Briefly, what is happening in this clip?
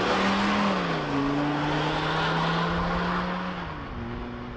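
Mercedes-Benz C-Class estate doing a burnout: engine held at high revs with the tyres squealing.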